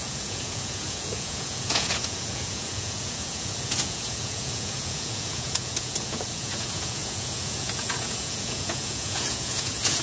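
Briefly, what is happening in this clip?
Bamboo slats and poles clacking and knocking as they are handled and cut with a knife, a dozen or so sharp knocks at irregular intervals.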